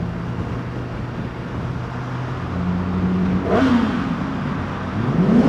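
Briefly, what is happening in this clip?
Kawasaki ZX-10R inline-four sport-bike engine inside a road tunnel, running steadily.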